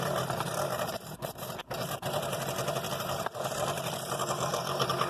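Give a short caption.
Scroll saw running, its blade stroking up and down as it cuts along a pattern in a poplar board, with a steady motor hum.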